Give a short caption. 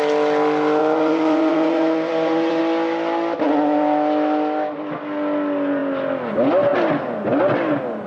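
Porsche 996 GT3 RSR's naturally aspirated flat-six race engine at full throttle, loud, its pitch climbing through the gears with two sharp upshifts.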